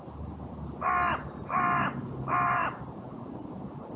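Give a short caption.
Carrion crow cawing.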